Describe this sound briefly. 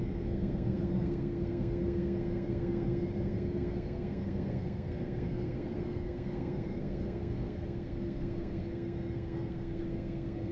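Boeing 767-300ER taxiing, heard from inside the cabin.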